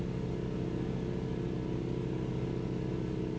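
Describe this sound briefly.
An engine running steadily.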